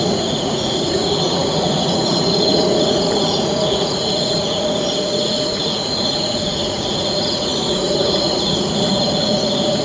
Outside the entrance of Wan Tsai South Campsite at midnight, Wan Tsai Nature Trail, Sai Kung, Hong Kong - Outside the entrance of Wan Tsai South Campsite at midnight
Located outside the entrance of the campsite on Wan Tsai Peninsula in the Sai Kung West Country Park (Wan Tsai Extension), next to the Long Harbour (Tai Tan Hoi). You can hear the birds and bugs at 04:30 a.m. and a plane flying above.
位於西頁西郊野公園灣仔擴建部分內的灣仔半島的灣仔南營地正門外，鄰近大灘海。你可以聽到深夜四時半的蟲嗚鳥響，和夜行的飛機越過的聲音。
#Night, #Cricket, #Bird, #Plane